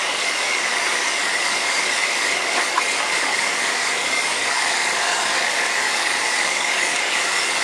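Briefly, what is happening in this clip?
Handheld hair dryer blowing steadily with a high whine, drying a white base coat of paint on a wooden door hanger.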